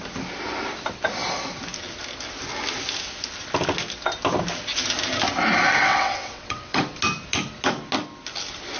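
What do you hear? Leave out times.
A small hammer tapping copper jaw covers into shape over the steel jaws of a three-jaw lathe chuck.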